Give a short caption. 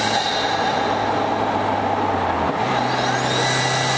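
Audi A3 engine running at road speed, heard from a camera on the bonnet, with a steady rush of road and wind noise. Its note steps in pitch a few times, and a high whine rises in pitch several times.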